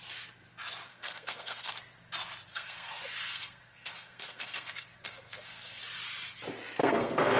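Paintbrush bristles scratching in short strokes along a wall and baseboard edge, with small taps of the brush against the paint can. About six and a half seconds in comes the loudest sound, a scraping clatter of about a second as a metal stepladder is moved.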